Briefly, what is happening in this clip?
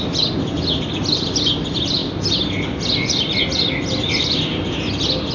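Birds chirping in the trees.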